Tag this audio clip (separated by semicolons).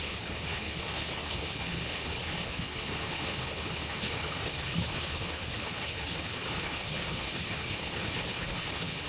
water; shower; 16bit; field-recording